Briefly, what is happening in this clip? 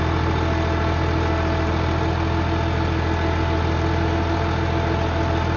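Massey Ferguson 260 tractor's diesel engine running at a steady speed, heard close from the driver's seat as the tractor drives along a rough dirt track. The engine note holds constant, with no revving.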